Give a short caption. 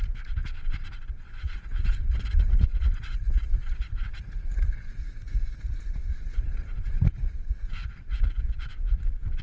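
Mountain bike riding down a dirt forest trail: tyres rolling over dirt, roots and leaves, the bike rattling and knocking over bumps.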